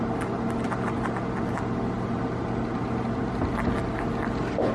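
Senegal parrot's beak nibbling and tearing at knitted cloth: irregular small clicks and snips of yarn being pulled, with one louder short sound about four and a half seconds in.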